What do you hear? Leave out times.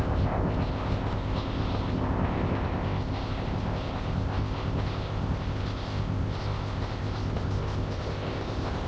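Wind buffeting the microphone of a camera moving with road cyclists at speed: a steady, loud, low rumble of wind noise.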